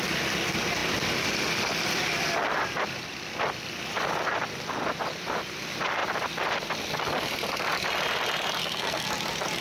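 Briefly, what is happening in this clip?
Several motorcycle engines running together in a dense pack of bikes, with wind buffeting the microphone on a moving motorcycle.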